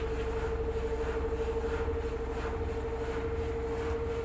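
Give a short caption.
LG F4R3VYW3WE direct-drive front-loading washing machine running a wash cycle: a steady motor whine over a low hum.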